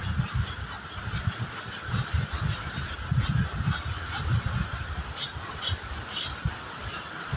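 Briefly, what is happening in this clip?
Irregular low knocks and rubbing of wooden poles being handled and fitted into a shelter frame, with a few sharp clicks, over a steady high insect chorus.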